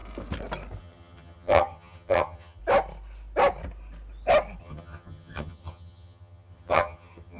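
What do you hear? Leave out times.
A dog barking in single, sharp barks.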